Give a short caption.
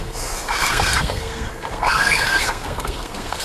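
Choppy sea slapping against a small skiff's hull, with wind rumbling on the microphone and a faint steady hum underneath.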